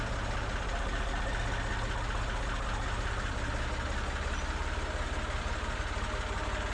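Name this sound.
tractor engine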